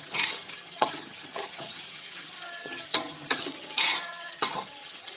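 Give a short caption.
Shallots, garlic and dried anchovies sizzling in hot oil while a metal spatula stirs and scrapes around an aluminium wok, with sharp clinks of the spatula against the wok every so often.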